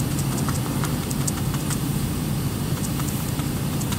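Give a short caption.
Felt-tip marker tip dabbing dots onto paper: a quick, irregular run of faint light taps over a steady low hum.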